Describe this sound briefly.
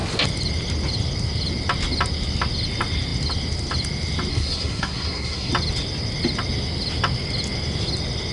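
Night ambience of crickets chirping steadily, with scattered sharp crackles from a small wood fire under a cooking pot.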